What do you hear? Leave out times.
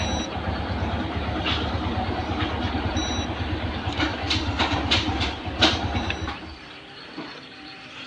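Refrigerator ice maker running its test cycle.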